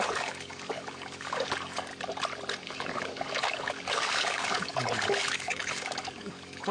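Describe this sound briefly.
Shallow muddy water splashing and sloshing in irregular bursts as hands dig through the mud and grab catfish, with trickling as water runs off the hands.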